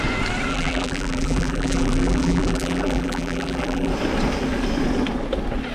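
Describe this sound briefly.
Mountain bike rolling along a dirt and rock trail.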